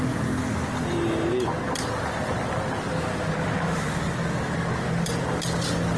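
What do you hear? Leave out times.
Steady road traffic noise.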